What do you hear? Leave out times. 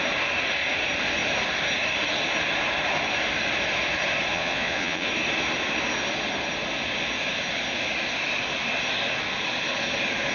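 Twin jet engines of an Airbus A320-family airliner running at taxi thrust while it lines up on the runway.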